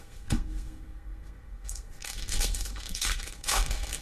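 A trading card pack wrapper crinkling and crackling as it is crumpled in the hands, a loud run of crackles in the second half. A single knock comes about half a second in.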